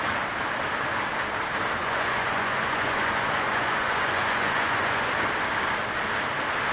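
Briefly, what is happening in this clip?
Steady rain, an even hiss of many drops that swells and eases gently in loudness.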